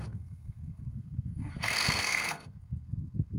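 Cordless power driver run in two short bursts about two seconds apart, driving fasteners, over a low rumble.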